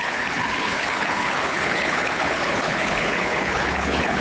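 An audience in a hall applauding steadily, a dense even clapping.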